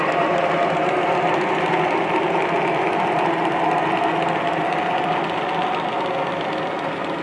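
O-scale model freight cars rolling over three-rail track, their wheels making a steady, fast clatter that eases slightly near the end as the caboose goes by.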